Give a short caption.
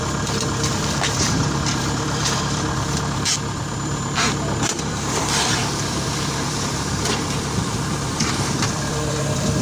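Kubota DC70 combine harvester's diesel engine running steadily at the grain outlet, with intermittent clattering while shelled corn is bagged.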